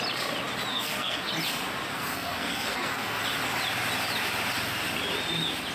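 Birds chirping in many short high calls, repeated throughout, with chickens in the background.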